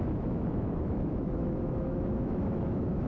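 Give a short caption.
Triumph Daytona 675 sports bike's three-cylinder engine pulling away on the move.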